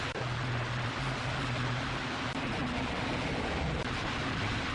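Electric fan running: a steady rush of air over a low motor hum.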